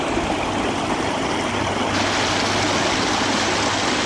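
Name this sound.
river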